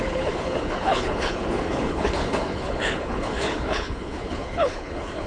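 New York City subway train pulling away from the platform: a steady rumble, with wheels clattering over the rail joints and brief squeals from the wheels on the rails, and one louder knock near the end.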